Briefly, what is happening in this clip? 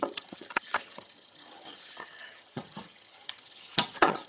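Old English Sheepdog sniffing and snuffling in short, irregular bursts as it noses a lemon along a tiled floor, with scattered sharp clicks among them.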